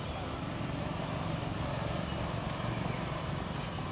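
Steady outdoor background noise with a low rumble and no distinct event standing out.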